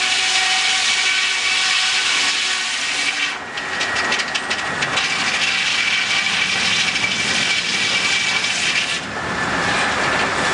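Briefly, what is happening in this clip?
Steam-powered sawmill machinery running, all driven by a single steam engine.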